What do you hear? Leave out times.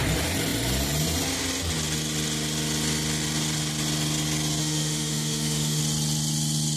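Engine of a Sullivan portable screw air compressor starting on its test run after an airend rebuild: it cranks and catches.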